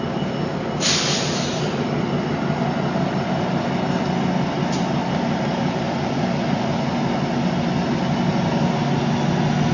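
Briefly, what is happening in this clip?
Amtrak Pacific Surfliner diesel locomotive running at the station.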